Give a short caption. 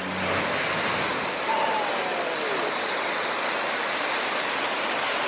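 A vehicle driving through deep street flood water, its wake rushing and splashing in a steady wash.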